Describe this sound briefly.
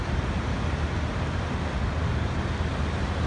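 Horseshoe Falls at Niagara: the steady, unbroken rush of a huge volume of water pouring over the brink, heaviest in a deep low rumble.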